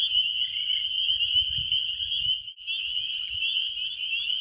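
Dense chorus of small frogs calling in early spring, many high-pitched peeps blending into one continuous shrill sound; it breaks off for a moment about halfway in, then resumes.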